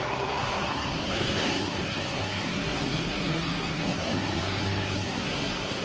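Fadal three-axis CNC vertical mill running a cutting cycle: a steady machining noise with a hum that shifts pitch a few times as the spindle drives a spot drill into a part in the vise. It is cutting a small dimple that the following drill bit's tip sits in, so the bit doesn't wander or break.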